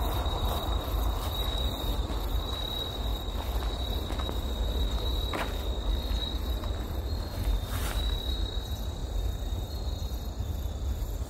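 Crickets and other insects chirping steadily, one thin high note held throughout with a faster pulsing above it, and a few faint clicks.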